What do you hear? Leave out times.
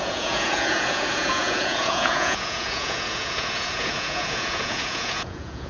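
Gas cutting torch hissing loudly as its flame cuts through a steel rail.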